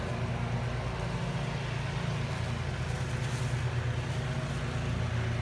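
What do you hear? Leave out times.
An engine running steadily at a constant speed, a low even hum that holds without change.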